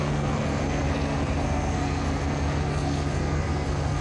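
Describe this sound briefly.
Diesel locomotives hauling a freight train of ethanol tank cars.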